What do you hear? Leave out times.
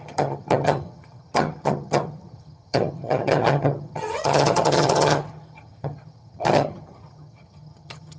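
Flatbed trailer strap winch being tightened with a winch bar, its ratchet clicking rapidly in a string of short bursts.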